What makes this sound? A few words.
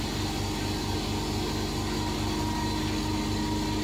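air compressor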